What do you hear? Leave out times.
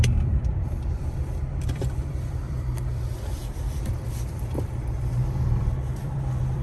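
Steady low drone of a vehicle's engine and tyres, heard from inside the cab while driving slowly on a snow-covered road.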